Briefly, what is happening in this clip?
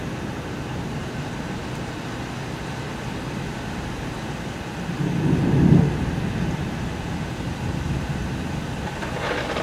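Steady rain from a thunderstorm.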